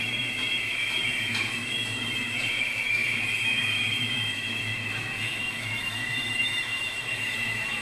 cologne, tunnel, trankgasse - cologne, tunnel, trankgasse, demonstration parade of kindergarden caretaker
in the tunnel - demonstration parade of kindergarden care taker
soundmap d: social ambiences/ listen to the people in & outdoor topographic field recordings
19 June 2009